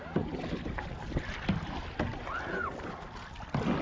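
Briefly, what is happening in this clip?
Kayak paddle strokes: water splashing and dripping off the blade as it swings through the air, over steady wind rumble on the microphone, with a few faint voices.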